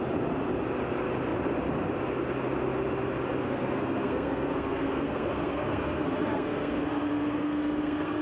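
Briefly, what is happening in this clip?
Tokyu 8500 series commuter train running, heard from inside the passenger car: a steady rumble of wheels and running gear, with a low whine that slowly drifts up and down in pitch.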